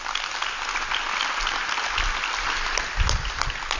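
Audience applauding after a talk, with a few sharp knocks near the end.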